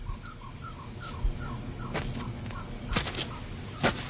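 Night insect chorus: a steady high trill of crickets, with a soft two-note chirp repeating about four times a second. A few sharp clicks come in the second half.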